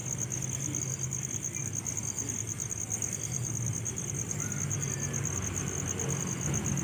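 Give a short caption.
A steady, high-pitched, rapidly pulsing insect trill over a low, steady motor-like rumble.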